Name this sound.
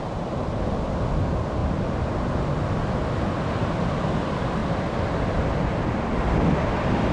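ocean waves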